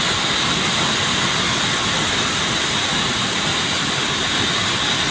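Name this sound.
rain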